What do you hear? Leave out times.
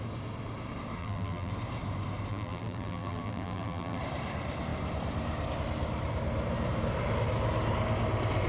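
CSX diesel locomotives passing at the head of an autorack freight train.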